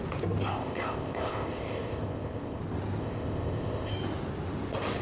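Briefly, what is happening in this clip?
A spatula scraping roasted semolina out of a non-stick frying pan into a bowl.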